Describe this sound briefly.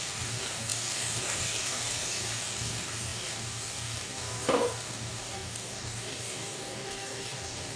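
Onions and ginger-garlic paste sizzling in hot oil in an aluminium karahi, stirred with a metal spatula.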